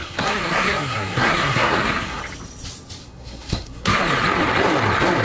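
Epica immersion (stick) blender whirring in a plastic bowl of soap mixture, pulsed on and off, its pitch rising and falling as the motor speeds up and slows. It runs for about two seconds, dies down, and starts again about three and a half seconds in.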